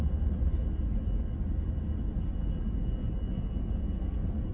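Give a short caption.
Airbus A320 jet engines at takeoff power, heard from inside the cabin during the takeoff run and climb-out. A steady loud roar with a faint constant whine above it.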